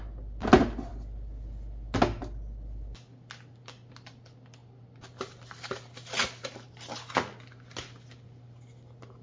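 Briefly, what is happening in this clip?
Plastic sauce bottles and clear plastic refrigerator door bins knocking and clicking against each other as bottles are set in and shifted around, in irregular clusters of sharp taps and thunks.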